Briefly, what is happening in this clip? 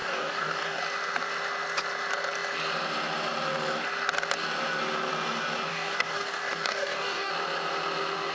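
Bench drill press running steadily as its bit bores a hole into a pine pallet block.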